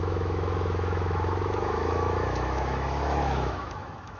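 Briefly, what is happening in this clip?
Off-road vehicle engines, an ATV and side-by-sides, running and revving on a dirt trail.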